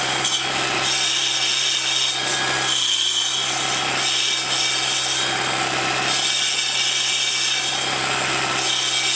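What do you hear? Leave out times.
Troy-Bilt four-stroke sidewalk edger, fitted with two 7¼-inch carbide-tipped saw blades in place of its edging blade, running steadily as the blades grind into a tree stump. A continuous rasping chew of wood sits over the engine note, rising and falling as the blades are worked across the stump.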